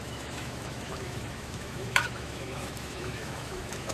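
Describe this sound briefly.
Hotteok frying in shallow oil on a flat griddle, a steady sizzle.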